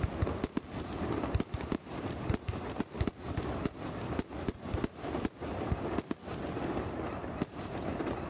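Aerial fireworks going off in quick succession: sharp bangs at an uneven pace, about three a second, over a continuous rush of noise.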